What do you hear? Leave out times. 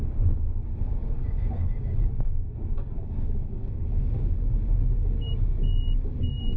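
Steady low rumble of a car driving on city streets.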